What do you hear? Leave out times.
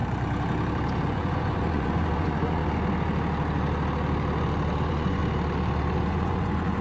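Ford 3600 tractor's diesel engine running steadily under load, driving a seven-foot rotavator through hard ground.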